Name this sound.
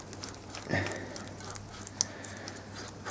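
handling noises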